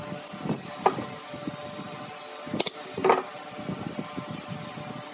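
Curved wooden strips knocking and clattering against a round wooden block as they are handled and fitted by hand. A few sharp wooden knocks stand out, the loudest about three seconds in, over a steady low background noise.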